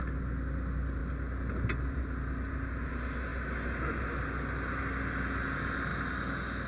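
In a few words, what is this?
road traffic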